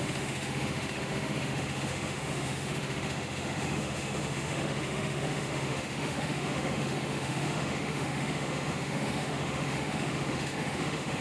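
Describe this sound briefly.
Band sawmill running with its blade cutting lengthwise through a log: a loud, steady machine drone mixed with the noise of the blade in the wood.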